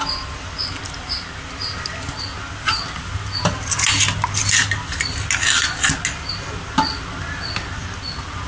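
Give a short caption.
Kitchen utensils scraping and clinking against a large aluminium pot as rice and chicken gravy are layered in, in short clusters of clicks.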